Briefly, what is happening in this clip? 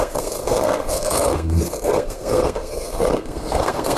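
Hard moulded ice discs cracking and crunching in a dense, unbroken run, with scraping as frozen stacks of discs are pried apart.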